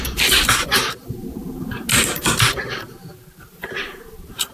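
A few faint computer keyboard keystrokes, scattered taps bunched about half a second in and again about two seconds in, with one more near the end.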